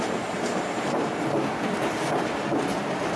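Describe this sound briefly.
Train running past at speed, its wheels clacking over rail joints: many sharp knocks over a steady rumble.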